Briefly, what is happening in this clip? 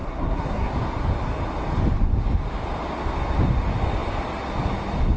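Business jet on its takeoff roll, its jet noise building steadily louder, with gusty wind buffeting the microphone underneath.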